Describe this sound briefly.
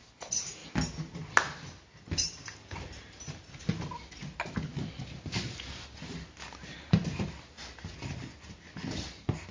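A baby's quick excited breaths and grunts, mixed with irregular bumps and rubs of latex balloons being batted about.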